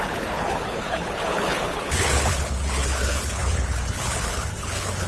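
Swimming-pool ambience: a steady wash of water noise, with a low hum coming in about one and a half seconds in.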